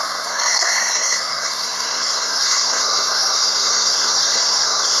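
Steady high drone of insects in the summer woods, with a few light metallic clinks with a brief ring between about half a second and one and a half seconds in.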